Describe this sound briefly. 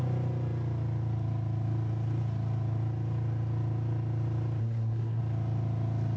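Polaris RZR Trail Premium side-by-side's twin-cylinder engine running steadily while driving along a dirt trail, heard from the cab.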